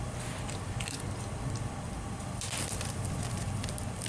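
A cat crunching small dry cat treats, with a few sharp crunches about one and two and a half seconds in.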